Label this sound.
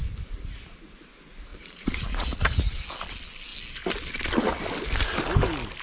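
fish splashing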